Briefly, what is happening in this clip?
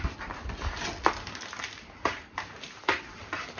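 Irregular light taps and scratches of paper and cardboard: a picture book's pages being handled and two kittens playing with a string toy on a flat cardboard sheet.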